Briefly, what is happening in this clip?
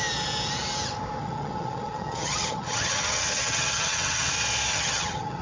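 Electric track-drive motors and gearboxes of a radio-controlled track loader whining in repeated bursts as it is driven, the pitch rising and falling with speed.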